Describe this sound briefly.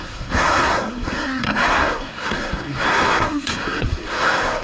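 A hiker breathing hard.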